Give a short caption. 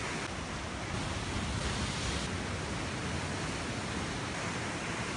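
Fast white water of the Waikato River rushing through the Huka Falls gorge.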